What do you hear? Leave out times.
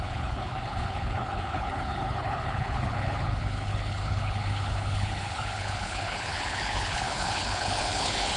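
Traffic on a wet street, a steady low rumble of engines.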